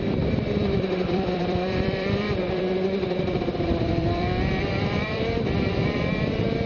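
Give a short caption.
125 cc two-stroke KZ2 shifter kart engine at racing pace, its note repeatedly dropping and climbing again through the corners, over a constant rush of wind and track noise.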